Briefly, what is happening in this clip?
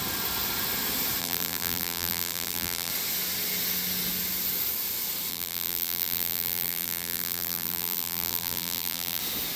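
Class 159 diesel multiple unit at the platform, its underfloor Cummins diesel engines running steadily.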